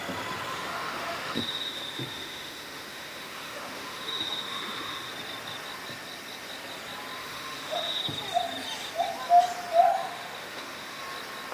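Outdoor ambience dominated by an insect's high-pitched, finely pulsed trill that comes and goes in stretches of a second or two. A few short, louder, low-pitched calls come about eight and a half to nine and a half seconds in.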